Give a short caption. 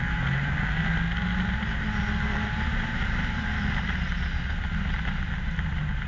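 Ski-Doo MXZ 600 snowmobile engine running at trail speed.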